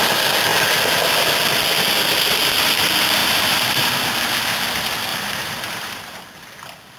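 Hornby Southern Schools class model locomotive with a tender-driven motor running along the track hauling coaches: a steady, noisy whirr and rattle of motor and wheels. It grows fainter over the last few seconds and dies away to silence just before the end.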